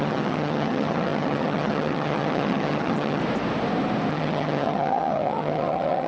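Steady rush of whitewater rapids churning through a river hole. A little over halfway through, onlookers' voices start shouting and whooping over it.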